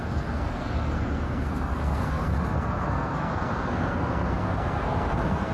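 Road traffic passing: a steady rush of car engines and tyres, swelling slightly in the middle.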